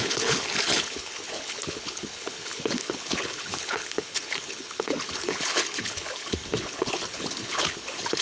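German shepherd swimming through a muddy, flowing stream: irregular splashes and sloshing from its paddling over the steady rush of running water.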